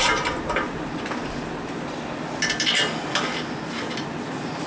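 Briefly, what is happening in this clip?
Screwdriver driving screws into the metal handle brackets of a cast-iron hibachi grill, with clicks and metal-on-metal scraping.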